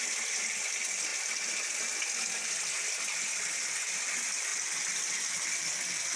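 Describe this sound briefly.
Water gushing steadily out of the PVC outlet pipes of a pond filter box and splashing into the pond below.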